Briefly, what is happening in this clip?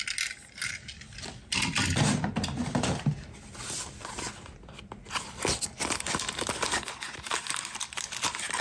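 Thin clear plastic wrapper crinkling and rustling in the hands as a die-cast toy car is unwrapped from it, in several spells with quieter gaps between.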